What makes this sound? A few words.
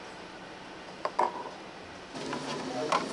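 print sheet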